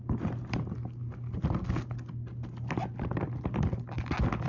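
Packaging crinkling and crackling in someone's hands, with irregular clicks and knocks, as a tightly sealed parcel is worked at and resists opening.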